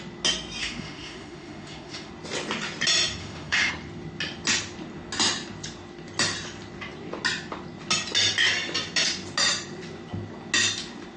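Fork and spoon clinking and scraping against glass dinner plates while eating, a string of irregular sharp clinks.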